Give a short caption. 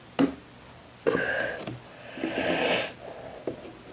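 A few small clicks and knocks of makeup items being handled.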